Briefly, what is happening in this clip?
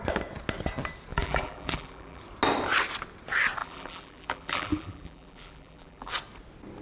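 Close-up kitchen food-preparation sounds: a series of sharp taps and knocks with scraping swishes on a tray and cutting board.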